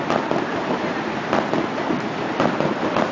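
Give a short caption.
Fireworks and firecrackers going off in a dense, unbroken crackle with many sharp pops.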